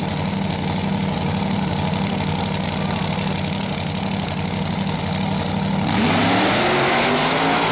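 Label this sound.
dragster engine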